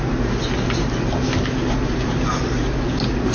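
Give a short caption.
Paintbrush being rinsed in a cup of water.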